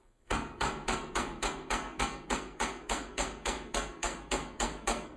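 Quick, even knocking on a Kenmore 80 Series electric dryer's metal cabinet, about seventeen sharp knocks at three to four a second, each with a short ring, getting softer toward the end.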